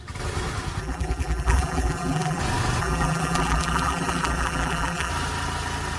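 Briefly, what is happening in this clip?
Small motor scooter engine starting.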